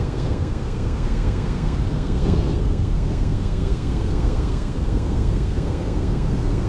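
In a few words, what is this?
ocean waves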